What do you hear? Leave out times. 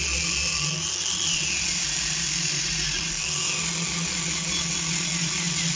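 Handheld angle grinder with an abrasive wheel running against a rusty steel shovel blade, grinding off rust. Its high whine dips and recovers again and again as the wheel is pressed into the metal and eased off.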